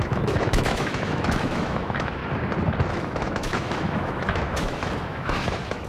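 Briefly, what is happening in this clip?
Battlefield gunfire and shelling: scattered sharp shots over a continuous low rumble.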